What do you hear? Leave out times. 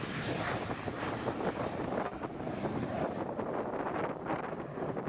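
Beechcraft BeechJet's twin Pratt & Whitney Canada JT15D turbofans at takeoff power as the jet rolls, lifts off and climbs away. A high turbine whine slides down in pitch as the jet passes, over steady, loud engine noise.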